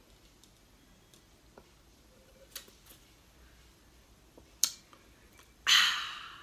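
A person's loud breathy exhale after finishing a drink, fading over about a second. A few faint clicks and one sharper click, likely lips or the glass, come before it.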